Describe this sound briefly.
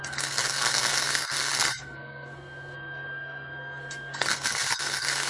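Wire-feed welder laying short tack welds and beads on the mini bike's steel tubing frame.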